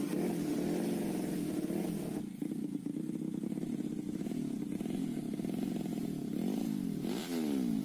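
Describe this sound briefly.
Yamaha Jupiter motorcycle's tuned single-cylinder four-stroke engine revved again and again while ridden.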